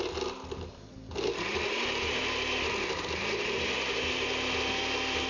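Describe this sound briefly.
Countertop blender running, blending ice into a slushy cherry limeade.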